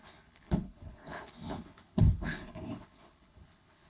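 A person rolling across a wooden floor in a cotton judo uniform: a thud about three-quarters of a second in and a heavier thud just after two seconds as the body lands, with rustling cloth and hard breathing between them.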